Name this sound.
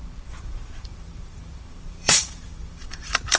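air rifle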